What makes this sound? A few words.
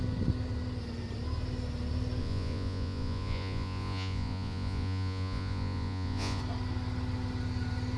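forklift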